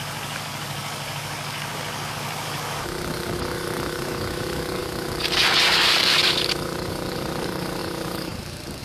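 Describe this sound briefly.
Motorcycle engine idling steadily with a low, even tone.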